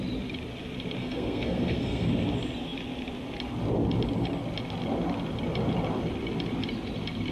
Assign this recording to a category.
Soundscapes > Nature